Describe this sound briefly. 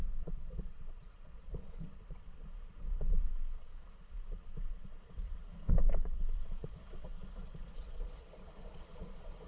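Shallow creek water splashing around a plastic kayak.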